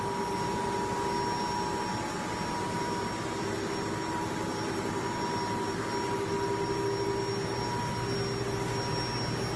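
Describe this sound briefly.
Steady hum and whir of the fish farm's recirculating water-treatment machinery running (pumps and filtration and sterilizer units), a few steady tones over an even noise.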